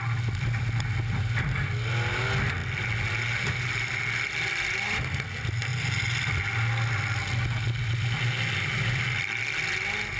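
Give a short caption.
Demolition derby car's engine running loud through short open exhaust stacks that come straight up through the hood, with the throttle easing off and coming back on several times.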